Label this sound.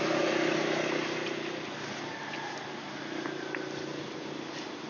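vehicle engine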